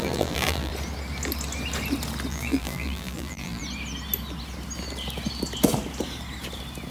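Hooves of a horse cantering on the lunge over soft, muddy ground: a loose run of dull thuds, with one sharper, louder hoof strike about five and a half seconds in.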